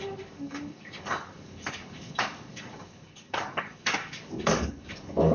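Household handling noises: scattered light clicks and taps of objects being handled, then two heavier knocks near the end as something is set down on a table.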